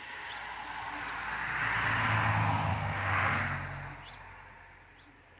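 A road vehicle driving past: tyre hiss and a low engine hum swell to a peak about one and a half to two and a half seconds in, then fade away. Faint bird chirps sound now and then.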